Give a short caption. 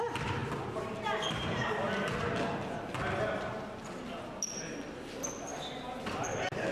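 Live basketball game sound in an echoing gym: a ball bouncing on the court, short high sneaker squeaks, and players' voices calling out.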